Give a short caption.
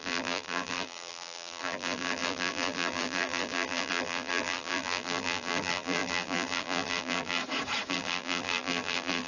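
Hand saw cutting through wood in quick, even strokes.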